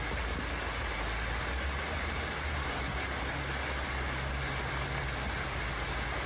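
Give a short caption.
Creek water cascading steadily over rock ledges, with the low rumble of a Jeep Gladiator's engine underneath as it climbs out of the crossing and drives off, the rumble swelling and easing.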